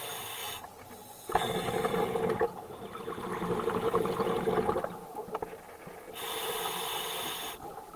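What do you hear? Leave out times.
Scuba diver breathing through a regulator underwater: short hissing inhalations alternating with longer bubbling exhalations, about five breaths in a slow, regular rhythm.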